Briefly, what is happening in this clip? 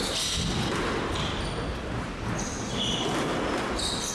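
Squash rally.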